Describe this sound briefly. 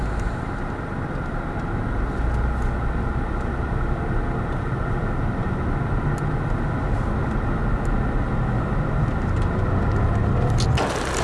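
Steady, low, muffled rumble of an SUV's engine and tyres as it drives slowly up a dirt trail, heard from inside the cabin.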